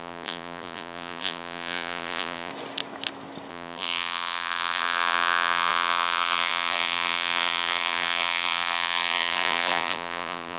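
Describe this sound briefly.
Hand-tool work: three bouts of scraping.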